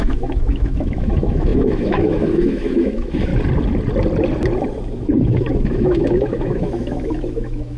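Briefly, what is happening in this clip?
Muffled underwater bubbling and gurgling heard through a waterproof camera housing, from a scuba diver's exhaled regulator bubbles, in irregular surges with scattered clicks.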